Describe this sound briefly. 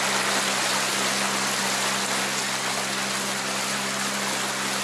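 Mercury 3.3 two-stroke outboard motor running at a steady speed on its break-in run, with the constant wash of water from the boat's wake.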